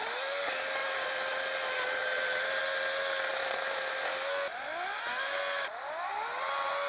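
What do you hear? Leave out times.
Lynxx 40-volt battery chainsaw with a brushless motor cutting wood: a steady electric whine that sags in pitch as the chain bites and sweeps back up as it frees, again and again, breaking off abruptly several times.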